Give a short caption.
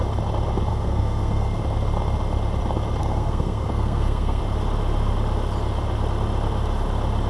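Cessna 172's piston engine running steadily at idle, propeller turning, as the plane taxis.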